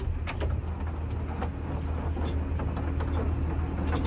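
Boat engine running steadily with a low hum, under a few sharp clicks and knocks from fishing gear handled on deck, with a cluster of ringing clinks near the end.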